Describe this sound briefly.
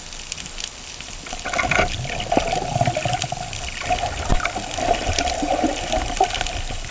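Muffled underwater sound through a camera housing: near-quiet with a few faint clicks.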